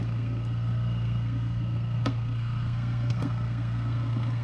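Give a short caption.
Small outboard motor running steadily at low trolling speed, a constant low hum, with a couple of faint knocks.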